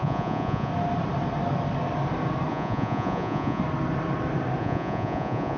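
A machine running steadily: a continuous low drone with a faint whine held over it.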